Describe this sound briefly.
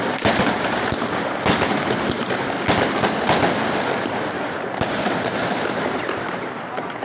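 Aerial fireworks going off.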